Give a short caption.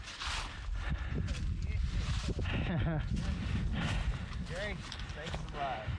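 Footsteps crunching along a dry, leaf-strewn dirt and sandstone trail, with wind rumbling on the microphone and snatches of indistinct voices.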